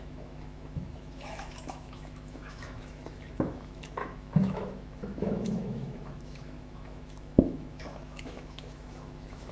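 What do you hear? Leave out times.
Close-up eating sounds: chewing, wet mouth noises and crackles of fried samosa pastry being torn by hand, with a few sharper knocks against a faint steady hum.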